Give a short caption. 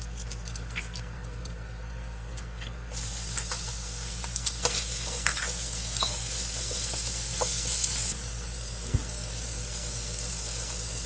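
Garlic, onion and chicken sizzling in hot oil in a nonstick wok, with a spatula scraping and clicking against the pan now and then.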